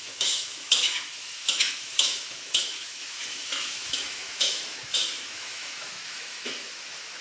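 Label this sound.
wok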